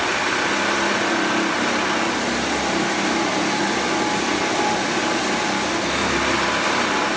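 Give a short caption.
Electric walk-behind floor sander running steadily, its abrasive sanding a wooden parquet floor; a continuous, even noise.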